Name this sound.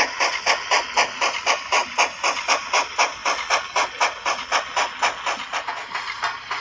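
model locomotive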